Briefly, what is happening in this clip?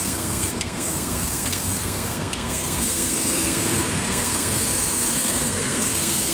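Automatic spray painting machine running: a steady hiss of compressed-air paint spray over a low machine rumble.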